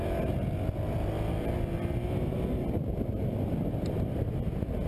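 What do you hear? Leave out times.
Honda CRF450L's single-cylinder four-stroke engine running under load while riding through sand, its pitch rising and falling with the throttle, over wind noise on the camera microphone.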